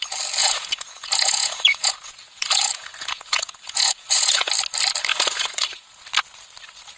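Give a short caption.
An old sewing machine stitching cloth in short, stop-start runs, with the fabric rustling and scraping as it is fed and turned under the presser foot.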